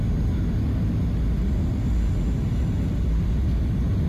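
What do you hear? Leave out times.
Airliner cabin noise heard from a passenger seat: the jet's engines and airframe make a steady low rumble that neither rises nor falls, with no spool-up for takeoff.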